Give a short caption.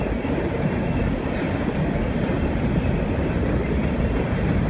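Empty coal hopper cars rolling past on the rails: a steady, unbroken noise of steel wheels on track and car bodies rattling.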